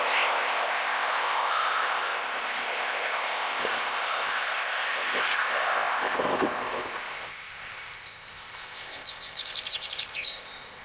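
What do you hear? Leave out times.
Boeing 747 freighter jet engines.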